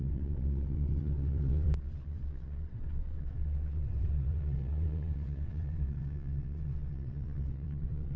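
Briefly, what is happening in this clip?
Steady low rumble of a car's engine and tyres heard from inside the cabin while driving.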